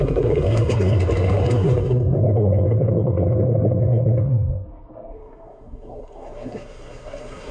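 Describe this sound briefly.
Kawasaki 1100 three-cylinder two-stroke jet ski engine running steadily at speed, with water spray hissing.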